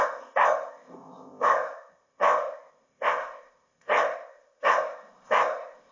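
Five-month-old Australian Shepherd puppy barking at the television, about nine sharp barks a little under a second apart, the last one softer.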